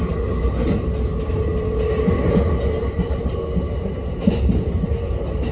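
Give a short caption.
Kintetsu electric train heard from inside the front of the car while running along the track.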